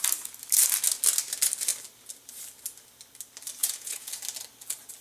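Clear plastic craft packaging being handled: cellophane crinkling with quick light plastic clicks and ticks. The clicks come thick in the first two seconds, then thin out.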